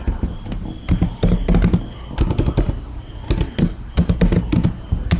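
Typing on a computer keyboard: irregular keystrokes in quick runs with short pauses between them.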